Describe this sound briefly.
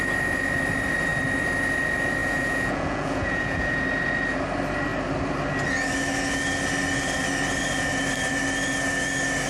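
Gehl DL12-55 telehandler's John Deere turbo diesel running under hydraulic load as the boom is lowered and retracted, with a steady high whine over the engine.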